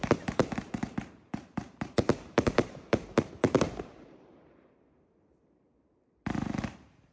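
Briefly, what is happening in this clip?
Funke Elegant Night 100-shot, 30 mm firework compound cake firing.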